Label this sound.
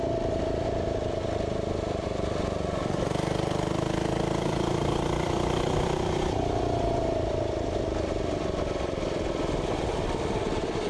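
mini bike engine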